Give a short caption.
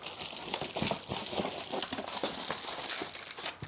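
Cardboard packing rustling and crinkling, with irregular scrapes and knocks, as the parts of a new carpet cleaner are pulled out of the box.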